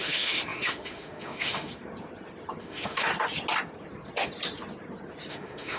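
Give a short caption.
Chinese ink brush dragged and pressed across paper in dry-brush strokes: a series of short, irregular scratchy rasps.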